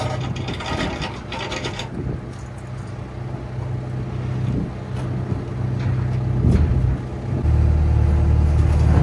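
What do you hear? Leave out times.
Excavator diesel engine idling steadily, with loose metal clinks and rattles of chain being handled.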